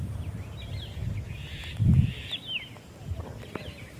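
Birds chirping outdoors: several short, quick calls sliding downward in pitch between about one and two and a half seconds in, over a low rumble with a brief thump about two seconds in.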